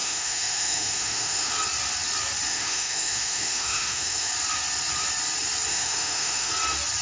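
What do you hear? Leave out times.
Rotary tool handpiece spinning a rotary file inside a wax ring, grinding the interior round with a steady, high-pitched hiss.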